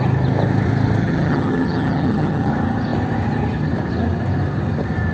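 Steady background din of a livestock market with horses, mules and donkeys, with no single call standing out and a steady high-pitched tone above it.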